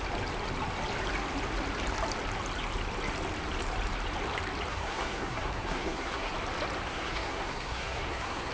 Soundscapes > Nature
A recording of water from a small stream passing through a trash screen.